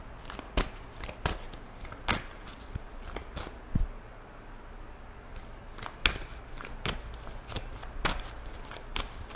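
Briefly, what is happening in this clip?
A tarot deck being shuffled by hand: irregular soft clicks and riffles of cards.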